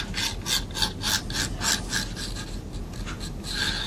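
Quick back-and-forth scratching strokes, about three a second, as super glue is spread along the edge of a laser-cut wooden wagon body, fading to lighter rubbing after about two and a half seconds.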